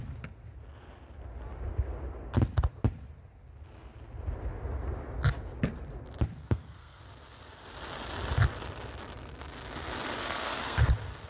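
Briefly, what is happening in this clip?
Fireworks going off.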